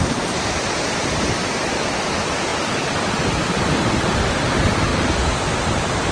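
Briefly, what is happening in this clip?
Steady rush of a mountain waterfall and stream.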